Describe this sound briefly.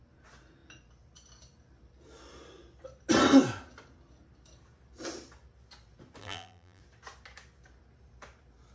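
Scattered clicks and knocks of a tape measure and hand tools being handled on a steel workbench top.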